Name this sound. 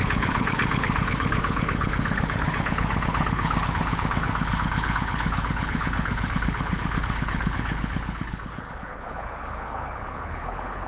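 hand tractor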